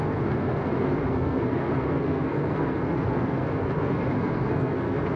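Steady cockpit noise on the flight deck of a Boeing 777 in flight on approach: an even rushing sound with a low hum underneath, unchanging throughout.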